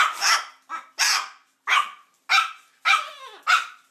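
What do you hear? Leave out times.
A white cockatoo imitating a dog's barking.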